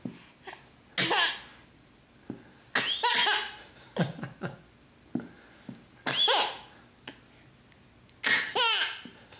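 Baby laughing in about five separate high-pitched bursts, a second or two apart.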